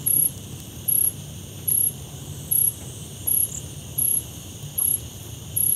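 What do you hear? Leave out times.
Crickets chirping in a regular beat over a steady high insect hum.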